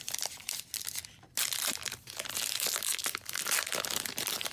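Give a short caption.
A 2020 Topps Update Series baseball card pack's plastic wrapper being torn open and crinkled.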